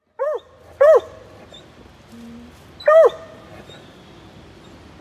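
Bluetick coonhound puppy giving three short, high yelps, each rising then falling in pitch, the last one the loudest.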